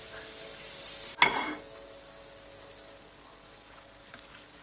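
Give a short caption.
Puff-puff dough balls deep-frying in hot oil in a stainless steel pot: a steady sizzle.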